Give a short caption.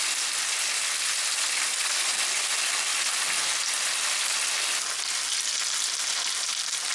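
Masala gravy of tomato and tamarind sizzling in a frying pan.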